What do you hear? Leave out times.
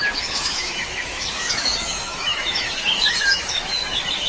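Mixed birdsong from several birds.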